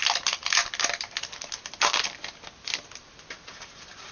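Foil wrapper of a Pokémon booster pack being torn open and crinkled by hand: a quick run of sharp crackles and rips, loudest about two seconds in, dying away after about three seconds.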